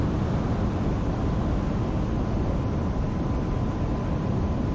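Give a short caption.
Single-engine light aircraft in cruise flight: steady, loud engine, propeller and wind noise as heard inside a cockpit.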